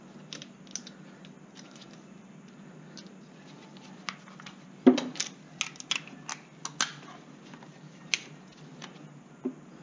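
Scattered clicks and clinks of metal tools and parts being handled while the new control arm bolt is fitted. The loudest knock comes about four and a half seconds in, followed by a quick run of sharper knocks over the next two seconds.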